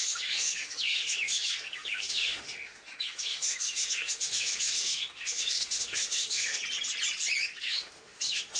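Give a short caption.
Caged Alexandrine parakeets chirping and squawking in a dense, unbroken chatter of short calls.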